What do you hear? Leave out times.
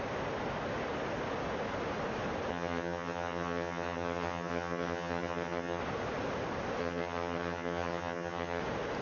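Floodwater pouring through the open spillway gates of a concrete dam.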